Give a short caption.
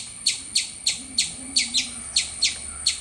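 Eastern gray squirrel call.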